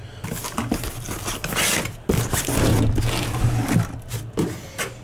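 Cardboard shipping case being opened and its sealed hobby boxes slid out: scraping and rustling cardboard with a few sharp knocks.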